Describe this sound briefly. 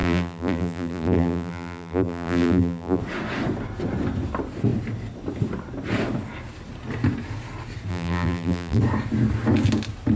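A cloth wiping and rubbing the plastic inner walls of a refrigerator, with irregular knocks and bumps against the plastic liner.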